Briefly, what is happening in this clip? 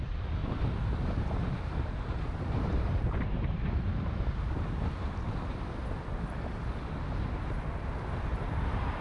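Wind buffeting the microphone: a loud, steady low rumble, with the noise of road vehicles mixed in that swells now and then.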